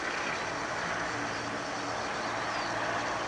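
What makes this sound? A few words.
vehicle engine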